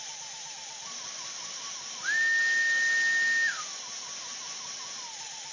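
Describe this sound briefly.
Dyson V11 cordless vacuum motor running on medium power with a rapid, regular pulsing stutter in its whine, the 'machine gun' fault that is traced to a failing main motor.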